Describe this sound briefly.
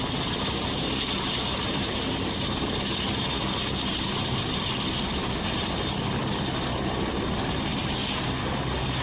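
AgustaWestland AW101 Merlin helicopter running on the ground with its rotors turning: a steady high turbine whine over continuous engine and rotor noise.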